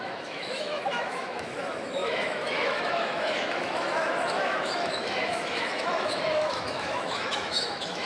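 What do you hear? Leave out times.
Gym crowd noise with a basketball bouncing on a hardwood court during play.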